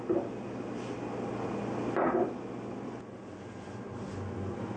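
Two sharp knocks of glassware set down on a wooden table, about two seconds apart, each followed by a lighter tap.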